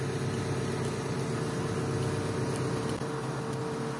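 Excavator's diesel engine running steadily at idle, with a few light clicks near the end.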